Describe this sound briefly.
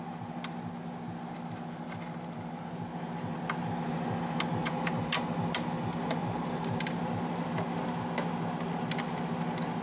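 Scattered clicks and light clinks of hand tools and small parts as motorcycle handlebar covers are taken off.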